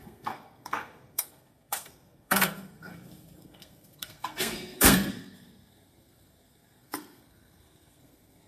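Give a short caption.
Die-casting workshop machinery.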